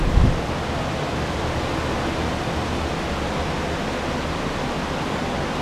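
Several restoration air movers (drying fans) running, a steady even rush of fan noise. There is a brief low rumble near the start, like wind or handling on the microphone.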